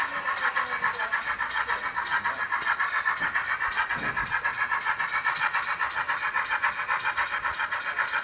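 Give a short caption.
O gauge model steam locomotive running with a DCC sound decoder, its speaker playing a steady chuffing exhaust beat at a fast, even rate, thin and high-pitched as from a small speaker.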